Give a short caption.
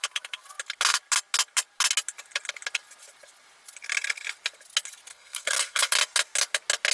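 Runs of quick, sharp taps as a wood-carving chisel is driven into a wooden board with light hammer blows.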